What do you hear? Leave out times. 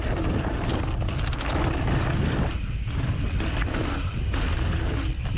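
Wind buffeting an action camera's microphone during a mountain bike descent on a dirt trail: a loud, steady low rumble with short dips.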